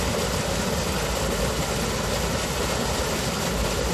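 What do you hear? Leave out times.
Water pouring over a small concrete weir into a narrow channel: a steady, unbroken rushing noise with no change in level.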